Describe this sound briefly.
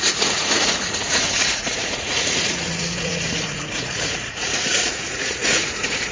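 Newspaper wrappers crinkling and tearing as they are pulled off grape bunches and dropped, a dense run of paper crackles.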